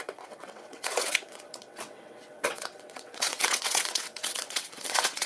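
Crinkly foil blind-bag wrapper being handled and squeezed, a dense crackling that comes in bursts and is loudest from about three and a half seconds in.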